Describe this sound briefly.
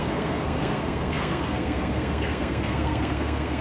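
Steam engine running steadily: a continuous mechanical rumble of its moving crank and valve gear with faint, regular light clicks.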